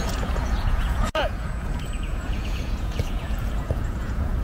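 Outdoor football play heard from the touchline: one short distant shout from a player about a second in, a couple of faint thuds later, and a steady low rumble of wind on the microphone.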